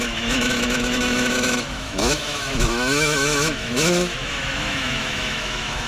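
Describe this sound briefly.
125cc two-stroke motocross bike engine under riding load, revving up and dropping back several times as the throttle is worked and gears change.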